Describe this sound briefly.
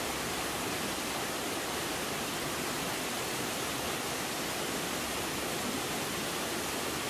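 Small waterfall, water cascading over rock ledges.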